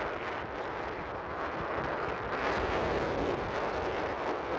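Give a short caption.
Wind blowing across the microphone: a steady rushing noise with a ragged low rumble.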